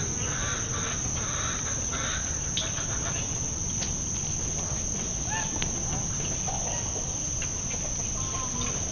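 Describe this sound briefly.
Farmyard ambience: a steady high insect drone, with chickens clucking now and then.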